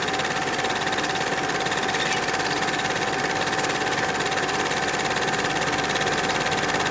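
Film projector running: a fast, even clatter over a steady tone.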